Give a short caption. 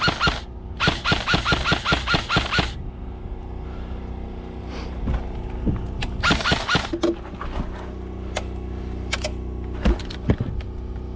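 Airsoft electric gun firing full-auto in long bursts, rapid clacks over a steady motor whine.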